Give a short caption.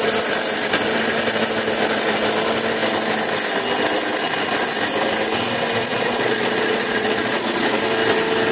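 A Ridgid table saw's dado blade running while a Hitachi drill spins a reclaimed red oak blank against it, the blade hogging the blank down to a round tool handle in one pass.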